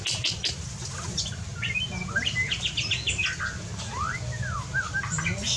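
Several birds calling in a mixed aviary: a quick run of five sharp, loud notes at the start, then assorted chirps, short whistles and a rising-and-falling whistled note.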